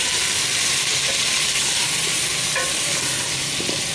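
Pre-boiled beef chunks sizzling in hot oil in an aluminium pot, a steady frying hiss. A wooden spatula stirs them, with a few light scrapes against the pot near the end.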